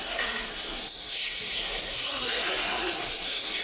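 Basketball game sounds in an echoing sports hall: the ball bouncing on the wooden court, short high squeaks from sneakers, and players' voices.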